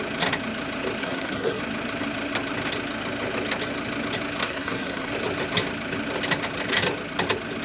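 A farm diesel engine idling steadily, with scattered sharp metallic clinks and knocks from hand work on a corn head's chain and parts.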